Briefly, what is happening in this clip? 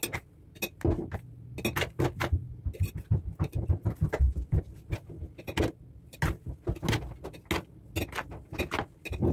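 A metal spoon scooping ground nut filling and knocking against a glass jar and plastic bowls, making an irregular run of clinks and taps.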